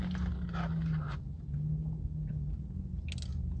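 A man chewing a mouthful of hot dog with his mouth closed, mostly in the first second and a half, over a steady low hum.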